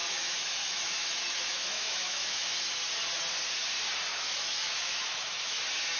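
Small 50cc two-stroke motocross bikes racing at high revs, a loud, steady, hissy wash of engine noise with faint overlapping engine whines.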